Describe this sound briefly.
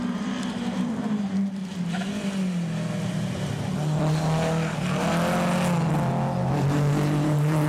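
Rally cars on a tarmac sprint stage, their engines revving hard: the pitch climbs through the gears and drops as they lift off and brake for corners, several times over, with tyre squeal as they slide.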